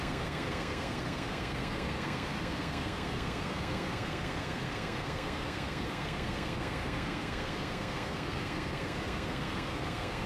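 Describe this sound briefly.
Heavy rain pouring steadily in a downpour, a dense, even hiss with wind in it and no thunder.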